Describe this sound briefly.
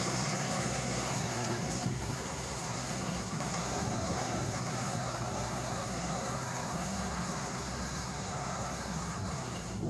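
Kubota farm tractor's diesel engine running steadily under load while it pulls a disc plough through dry soil.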